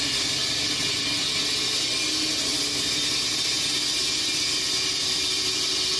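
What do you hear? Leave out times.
Petrol-engined walk-behind concrete floor saw running steadily, its blade cutting into a concrete floor slab, engine hum under a loud, even grinding hiss.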